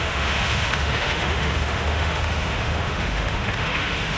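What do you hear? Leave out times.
Chicken pieces sizzling as they fry in oil in a cast-iron wok.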